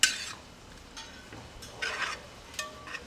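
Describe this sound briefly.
A metal spoon stirring squid pieces through thick masala in a large metal pot.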